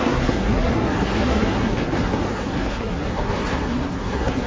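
LEGO City 60337 Express Passenger Train running at top speed around its plastic track: a steady rushing noise with a few faint clicks.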